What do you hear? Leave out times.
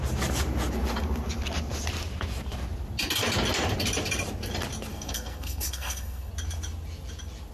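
Small bird chirping in short, repeated, downward-sliding notes.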